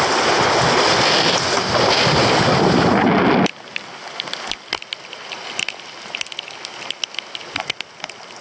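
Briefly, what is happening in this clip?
Wind buffeting the microphone and water rushing along the hulls of a Wharram Tiki 26 catamaran under sail.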